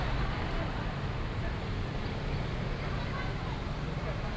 Ln., Zhongzheng Rd., Xinwu Dist. - Walking in the alley
Walking in the alley, Traditional market area, traffic sound
Taoyuan City, Taiwan, July 2017